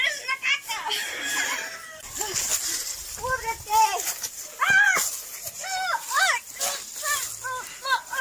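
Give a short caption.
A child's high-pitched voice crying out again and again in short rising-and-falling cries, with no clear words.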